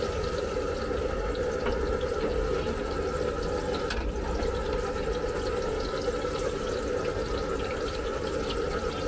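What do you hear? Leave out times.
Hot oil sizzling and bubbling steadily in a large iron karahi as garlic deep-fries. A metal spatula stirring through it adds small scattered clicks.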